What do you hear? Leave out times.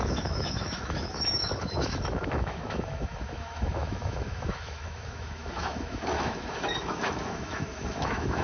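CAT 320 hydraulic excavator's diesel engine running under load as its bucket rakes through brush, with branches cracking and snapping and spells of high metallic screeching.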